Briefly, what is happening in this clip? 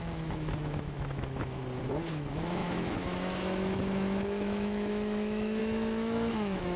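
1960 Cooper T53 Lowline racing car's engine heard on board at race pace.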